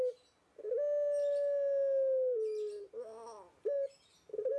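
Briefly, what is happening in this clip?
Puter pelung, a Barbary dove (Streptopelia risoria), cooing: a short note.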